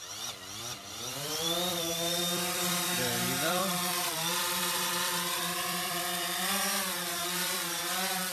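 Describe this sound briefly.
DJI Phantom 4 quadcopter's four propeller motors spinning up for takeoff.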